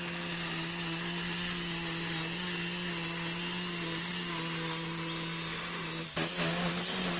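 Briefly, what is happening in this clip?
Makita cordless string trimmer running at a steady high speed, its line cutting long grass along a path edge.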